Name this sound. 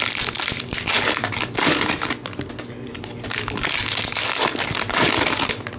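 card pack wrapper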